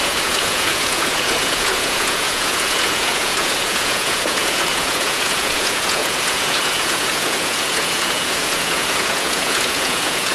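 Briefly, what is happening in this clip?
Steady rain falling, with a few sharper single drop hits.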